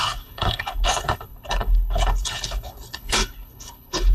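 A sliding paper trimmer being handled and moved off the cutting mat: a run of light clicks and knocks, with one sharp click about three seconds in.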